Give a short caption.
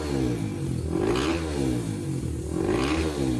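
Motocross bike engine revved by hand on the stand.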